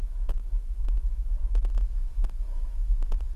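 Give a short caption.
Steady low rumble and thumping of a body-worn camera being jostled, as the runner climbs over a wooden obstacle.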